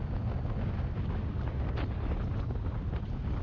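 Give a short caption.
Wind buffeting the microphone of a motorcycle on the move, over the steady drone of its engine.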